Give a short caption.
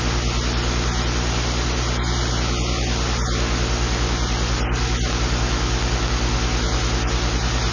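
Steady loud hiss over a low electrical hum at about 50 Hz with its overtones, unchanging throughout: electrical noise on the audio track, with no speech coming through.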